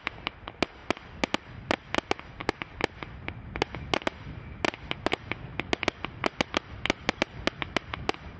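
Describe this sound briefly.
Celtic Fireworks Blitzkrieg firework barrage firing continuously.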